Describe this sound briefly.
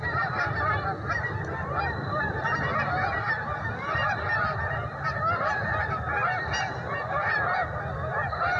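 A large flock of geese honking on the wing, many calls overlapping into a continuous clamour that holds steady throughout.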